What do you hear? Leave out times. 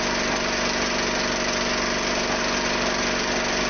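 Steady, unchanging motor whir and hum of a film projector running, with even hiss; no sound from the streetcars themselves.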